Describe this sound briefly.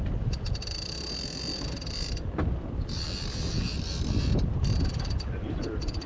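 Wind rumbling on the microphone, with repeated short bursts of high whirring from a fishing reel being cranked as an angler pumps the rod against a hooked fish.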